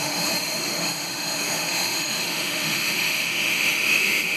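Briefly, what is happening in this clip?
Wood lathe running while a gouge cuts the outside of a spinning ash bowl blank.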